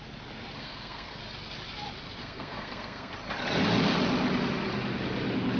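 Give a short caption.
A 1950s sedan driving along a road.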